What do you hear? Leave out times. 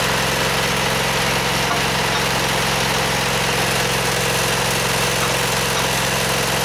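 Engine of a Stone Mason M-50 hydraulic stone splitter running steadily.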